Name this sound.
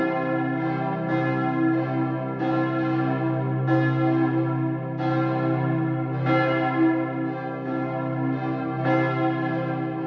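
church bell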